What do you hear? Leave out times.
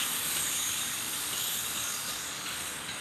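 Diesel railcar rolling slowly into a station, its wheels squealing in high, thin tones over the low rumble of the running gear.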